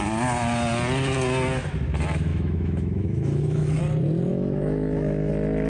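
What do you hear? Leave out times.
Side-by-side UTV engines working off-road.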